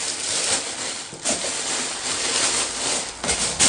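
Tissue-paper wrapping rustling and crinkling as the sheets are pulled open and lifted by hand. There is a sharper crackle about one and a half seconds in and louder crackles near the end.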